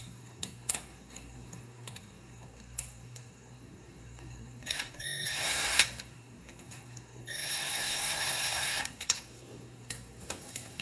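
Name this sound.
cordless driver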